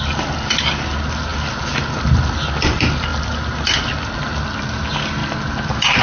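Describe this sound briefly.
A pot of chicken paprikash with flour dumplings simmering on a gas burner, a steady low bubbling broken by a scattering of sharp clicks.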